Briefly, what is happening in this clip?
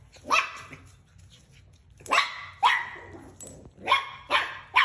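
Pomeranian puppies barking in play: about eleven sharp barks in three quick volleys.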